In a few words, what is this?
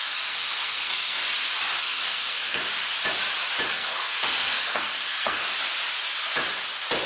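compressed air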